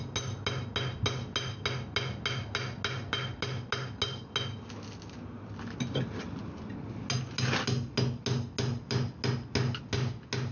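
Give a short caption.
Hammer blows on a chisel chipping at a concrete block pillar.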